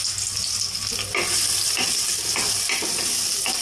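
Chopped onions sizzling in hot oil in a metal pot, a steady high hiss. A utensil stirring them knocks and scrapes against the pot about six times in the last three seconds, some strikes with a short metallic ring.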